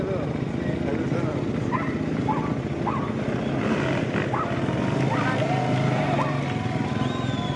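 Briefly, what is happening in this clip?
A crowd of spectators chatters and calls out over the steady low running of a rally motorcycle's engine.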